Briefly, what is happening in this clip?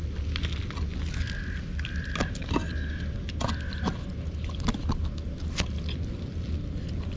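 Calico kitten eating wet cat food from a plastic tub at close range: scattered soft chewing and lapping clicks over a steady low rumble.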